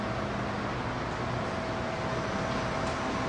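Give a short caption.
MTR M-Train electric multiple unit.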